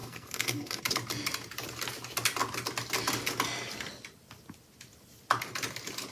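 Razer Huntsman Mini, a 60% keyboard with optical switches, being typed on quickly with both hands: a dense run of key clacks that stops for about a second just past the middle, then starts again.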